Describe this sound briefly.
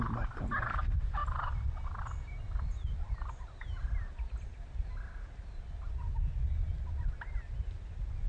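Several wild turkeys gobbling again and again in short rattling bursts, over a steady low rumble.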